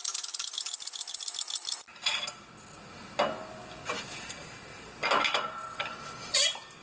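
Hydraulic bottle-jack shop press being set and worked to press a bushing's center shaft into a lower control arm. A fast run of metallic clicks lasts about two seconds. Then come about five separate sharp metal clanks, some with a short ring.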